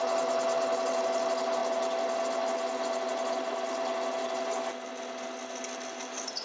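Radial drill press running at about 350 RPM while a 37/64-inch twist drill cuts down through a metal bar, giving a steady machine hum. The sound drops quieter about four and a half seconds in, and a rapid high-pitched ticking comes in near the end.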